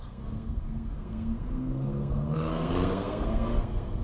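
A motor vehicle's engine accelerating on the street, its pitch rising steadily for about three seconds and loudest near the end, over a constant low traffic rumble.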